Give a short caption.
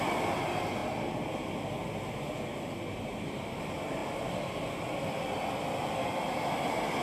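Toilet-paper roll conveying and film-packing machinery running with a loud, steady mechanical noise.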